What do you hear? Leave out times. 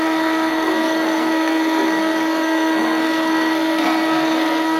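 Vacuum emulsifying mixer's drive motor running as its lid lowers onto the mixing tank.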